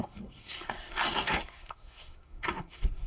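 Paper rustling and crackling as the stiff, layered pages of a thick handmade junk journal are turned and the book is opened flat, with a thump about three seconds in.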